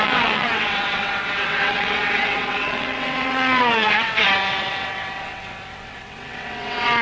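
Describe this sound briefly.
50cc two-stroke Grand Prix racing motorcycles passing at high revs. Each shrill, buzzing engine note slides down in pitch as the bike goes by.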